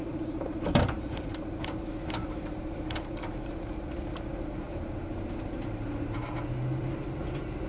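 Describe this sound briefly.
Kintetsu 1810-series commuter train heard from inside the car.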